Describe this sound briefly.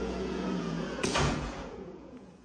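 Break test machine running with a steady hum as it pulls a 3D-printed annealed PETG carabiner.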